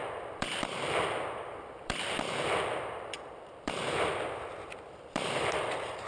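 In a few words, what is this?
handgun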